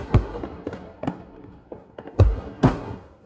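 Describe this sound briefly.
Funke Gigant 'Edelweiß' 38 mm firework battery.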